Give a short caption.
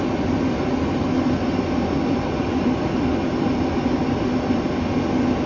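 Steady cockpit noise of a Boeing 737 taxiing on the ground, with its engines at idle and the air conditioning running, under a constant low hum.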